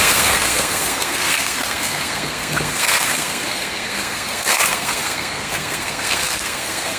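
Footsteps pushing through dry undergrowth: a short rustling swish about every second and a half over a steady faint hiss.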